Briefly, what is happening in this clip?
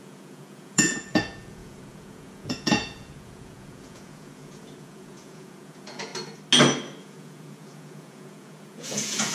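Metal kitchen utensils clinking and knocking against a stainless steel cooking pot and a plate, in scattered sharp strikes, some in quick pairs.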